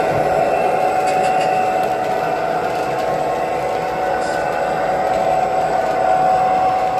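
Model train's double-stack container cars rolling past on the track: a steady running noise of wheels on rail, with a continuous whine.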